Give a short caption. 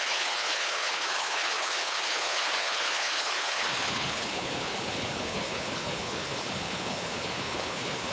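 Waterfall rushing steadily.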